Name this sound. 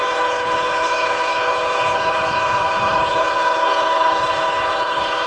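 train horn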